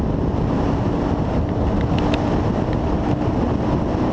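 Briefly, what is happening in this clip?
Suzuki DR-Z400's single-cylinder four-stroke engine running hard at high speed.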